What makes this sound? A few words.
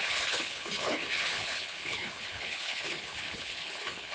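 frying food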